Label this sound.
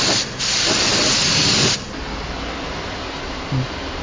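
spray gun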